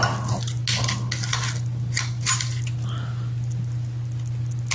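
Caliper jaws and hands clicking and tapping against the steel shaft of a motorized-bicycle engine crankshaft while it is measured: a quick cluster of sharp clicks about half a second in, two more shortly after, and a single click near the end.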